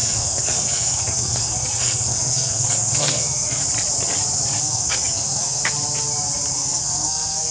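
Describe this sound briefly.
Steady high-pitched insect buzzing, with scattered light clicks and rustles.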